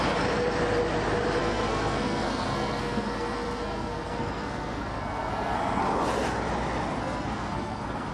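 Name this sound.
truck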